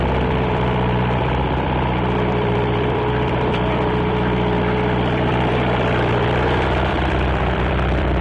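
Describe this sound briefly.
Loud machinery running steadily, an engine-like hum whose pitch shifts several times, over a dense noisy din.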